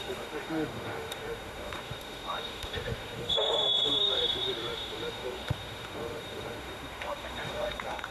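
Referee's whistle blown once, a single shrill blast of about a second midway through, the signal for the free kick to be taken. Faint voices of players and spectators carry underneath.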